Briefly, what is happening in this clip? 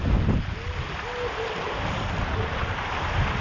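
Water rushing and spraying past the bow of an RS K6 sailboat sailing fast, with wind buffeting the microphone.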